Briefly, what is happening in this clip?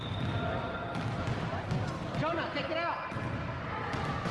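Basketball dribbling and bouncing on a hardwood gym floor under a continuous hubbub of players' and spectators' voices echoing in a large gym. Several short, high-pitched squeaks cut through the noise.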